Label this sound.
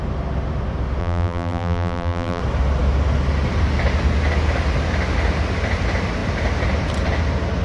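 diesel locomotive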